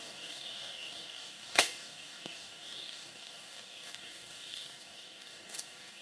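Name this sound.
insects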